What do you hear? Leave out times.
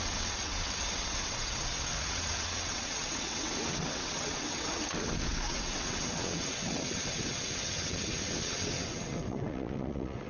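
Steam locomotive letting off steam in a loud, steady hiss.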